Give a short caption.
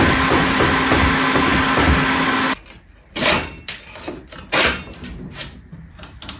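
A hand scraper dragged in repeated strokes along an old painted wooden window sash, rasping off flaking paint and dried glazing putty.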